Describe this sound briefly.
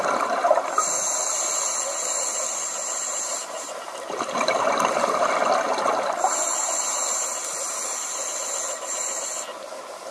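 Scuba diver breathing through a regulator underwater, about five breaths.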